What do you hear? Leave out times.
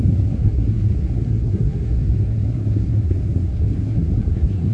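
Jet airliner cabin noise during descent: a steady low rumble of engines and airflow, heard from a window seat inside the cabin.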